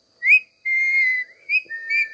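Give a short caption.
Indian ringneck parakeet giving soft warbling chatter and short whistled notes in phrases while its head is scratched.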